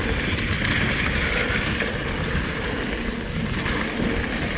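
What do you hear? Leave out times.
Trek Rail 7 electric mountain bike being ridden along a dirt trail: tyres rolling and the bike rattling, under wind rushing over a chest-mounted action camera's microphone. The noise surges and eases with the ride, dropping briefly a few times.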